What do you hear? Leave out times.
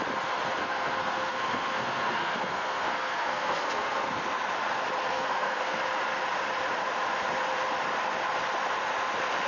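Car driving steadily across a road bridge: even tyre and engine noise with a constant hum.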